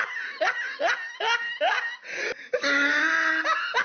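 Laughter: a run of short, repeated bursts, about two to three a second, with a longer held stretch a little past the middle.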